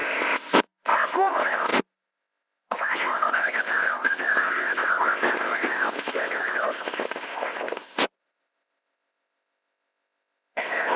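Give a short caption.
Narrowband FM two-way radio traffic on 38.450 MHz played through an SDR receiver: six short transmissions.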